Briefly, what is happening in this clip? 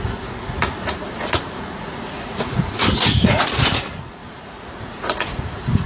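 Light metal clicks and rattles of hand tools and small fittings on a two-stroke brush cutter's fuel valve as it is worked loose.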